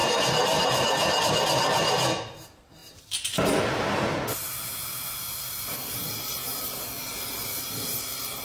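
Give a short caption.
Steady hiss of an abrasive blast gun working on the body of a meat grinder.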